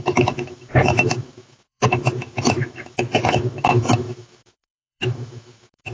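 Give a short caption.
Tiny metal spoon stirring liquid in a small glass bowl, tapping and scraping against the glass in quick runs of light clicks with short pauses between them.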